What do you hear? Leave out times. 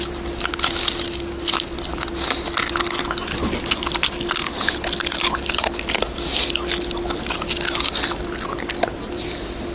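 Shiba Inu gnawing and crunching boiled chicken carcass bones left from making stock: sharp crunches at irregular intervals, with short quieter pauses between bites.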